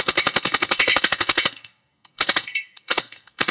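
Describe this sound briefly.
Tippmann 98 paintball marker with a Response trigger and Cyclone feed firing two long, rapid strings of shots.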